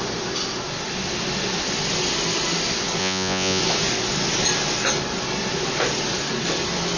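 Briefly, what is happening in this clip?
Dental suction hissing steadily, with a low hum underneath and a few faint clicks of instruments.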